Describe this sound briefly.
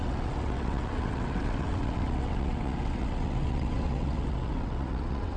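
Swaraj 963 tractor's diesel engine running steadily under load, driving a 10-foot double-rotor rotavator that churns through the soil.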